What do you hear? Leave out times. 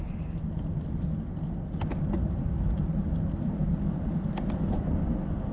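Wind rushing over a handlebar-mounted action camera's microphone on a moving bicycle, with tyre and road noise.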